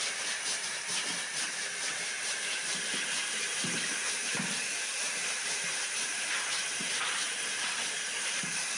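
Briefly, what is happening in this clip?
Steady hiss of water spraying onto a small wet rug, with a stiff push broom scrubbing the soaked pile in irregular strokes.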